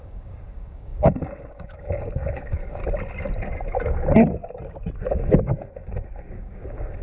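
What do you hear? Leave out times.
Muffled underwater water noise heard through an action camera's underwater housing while a spearfisher swims.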